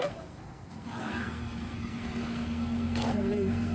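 A steady low engine hum sets in about a second in and slowly grows louder. Short bits of voice come at the start and near the end.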